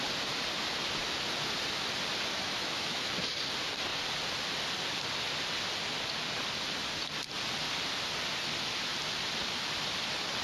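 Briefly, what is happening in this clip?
Rain-swollen mountain stream rushing, a steady, even hiss of water with no break.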